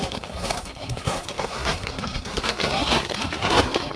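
Footsteps crunching on gravel, with the rustle and crinkle of a large woven-plastic IKEA bag being carried and pulled open.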